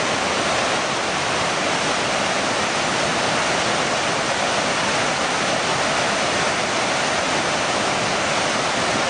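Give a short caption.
Fast mountain stream rushing in whitewater over boulders: a steady, loud rush of water with no breaks.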